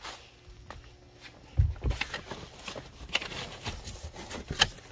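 Goods being handled and moved about in a pile: a dull thud about two seconds in, then rustling and light knocks, with a sharp click near the end.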